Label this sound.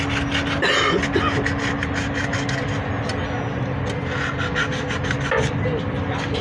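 sandpaper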